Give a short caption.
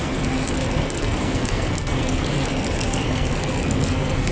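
Noodles being stir-fried: a steady sizzling hiss with dense rapid clicking and clatter of metal cooking tools, over a steady hum.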